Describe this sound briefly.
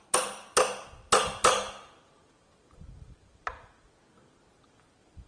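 Hammer striking the head of a Mokuba cat's paw claw bar, metal on metal, each blow ringing briefly.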